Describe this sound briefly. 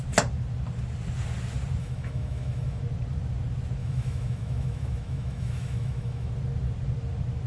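A steady low hum.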